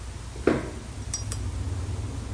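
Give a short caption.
A few scattered light taps and clicks of a paintbrush against a glass rinse jar as it is rinsed and dabbed, over a low steady hum.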